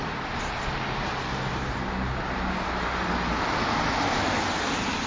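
A motor vehicle passing close by: a low engine hum and tyre noise that swell to a peak a little past the middle and then begin to fade.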